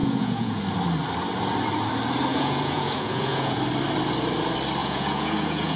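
Off-road buggy's engine revving as it drives through shallow water. The revs rise, drop about one and a half seconds in, then climb again near the end, over the rush of water churned by the wheels.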